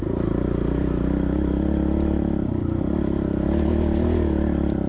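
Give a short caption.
Dirt bike engine running steadily, with a few brief dips in level.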